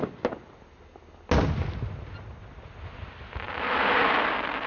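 6-inch aerial firework display shell: two sharp pops, then a heavy boom about a second in. A dense crackle from its crackling pistil follows, swelling to its loudest around three and a half seconds in, then thinning out into scattered crackles.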